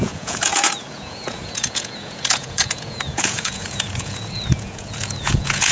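Handling noise of a DP-28 light machine gun: scattered metal clicks and knocks as it is lowered and set down on its bipod. The sharpest knocks come about half a second in and again near the end.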